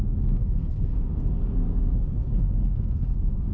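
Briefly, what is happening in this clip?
Car driving on city streets: steady low road and engine rumble.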